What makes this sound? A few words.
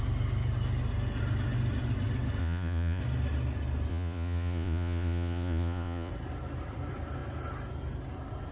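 diesel locomotive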